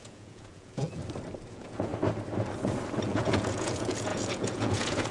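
Wind buffeting the microphone and water rushing past the hull of a heeling sailboat under way. There is a knock about a second in, and from about two seconds on a loud, dense crackle of small clicks over a low rumble.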